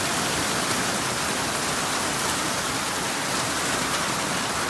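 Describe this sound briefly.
Heavy rain in a steady downpour over floodwater and woods.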